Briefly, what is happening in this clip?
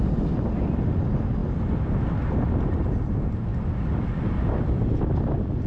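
Steady rush of wind buffeting the microphone of a moving e-bike, with road and traffic noise beneath it.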